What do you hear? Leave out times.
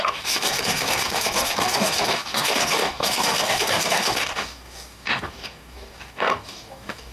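Hand plane on a shooting board shaving end grain: runs of quick strokes with a dry, rasping hiss, broken by short pauses and single strokes.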